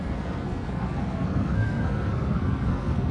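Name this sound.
siren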